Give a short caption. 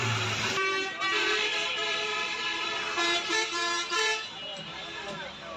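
Street traffic with vehicle horns sounding in long steady blasts, several in turn, over voices of people around.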